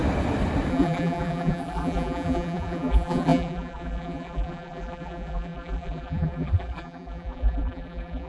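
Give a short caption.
Taiwan Railways E400 electric locomotive and its string of passenger coaches passing through a station without stopping.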